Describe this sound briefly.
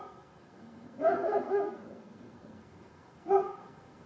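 A dog barking off and on: single barks and short runs of three or four in quick succession.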